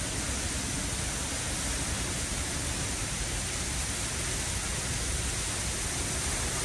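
Niagara Falls heard close up: a loud, steady, even rush of falling water.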